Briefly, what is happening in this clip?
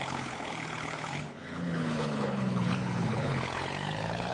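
Vintage tractor engines running loudly. A steady engine note in the first part gives way to engines revving up and down.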